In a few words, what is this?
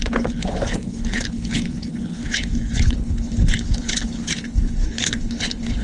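trolling motor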